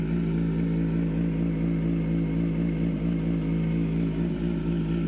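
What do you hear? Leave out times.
Kawasaki ZX-25R's 250 cc inline-four started cold through a DX Generation GPR aftermarket exhaust: the starter turns briefly.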